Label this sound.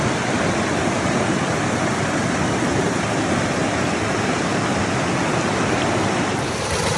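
stream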